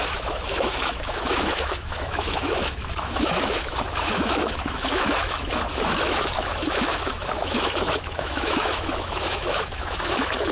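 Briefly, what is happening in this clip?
Flooded river water rushing and splashing steadily, with a constant low rumble underneath.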